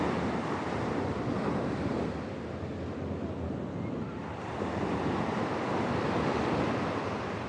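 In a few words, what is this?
ocean waves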